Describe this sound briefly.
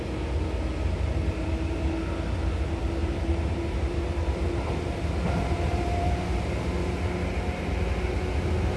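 Seibu 2000 series electric train running, heard from inside the car: a steady low rumble with a motor hum that slowly rises in pitch as the train gathers speed.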